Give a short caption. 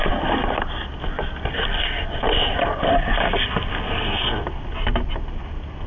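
Handling noise close to the microphone: scattered rustles with irregular light clicks and knocks.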